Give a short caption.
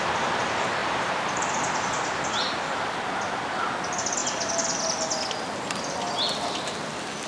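Outdoor ambience: a steady hiss of background noise with a few brief high bird chirps scattered through.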